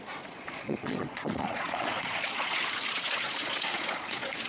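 Water splashing and trickling as a wet border collie comes up out of a shallow stream onto a gravel bank, with many small crackles, louder from about one and a half seconds in.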